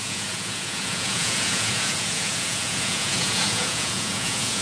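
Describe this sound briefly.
Squid and cucumber stir-frying in a wok: a steady sizzle, with a metal spatula scraping and clacking irregularly against the pan as the food is tossed.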